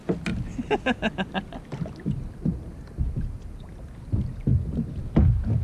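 A gaffed halibut thrashing at the side of a kayak: a rapid run of slaps and splashes about a second in, scattered knocks, and one heavy thump near the end.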